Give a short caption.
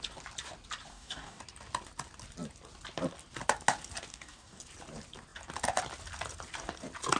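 Piglets and a sow grunting while they root and feed, with many short, sharp clicks and crunches from their snouts and chewing.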